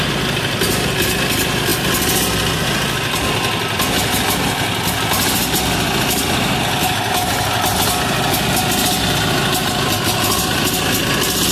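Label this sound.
diesel engine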